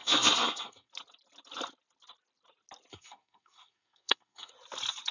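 Rustling, crinkling handling noises in several short bursts, with a sharp click about four seconds in.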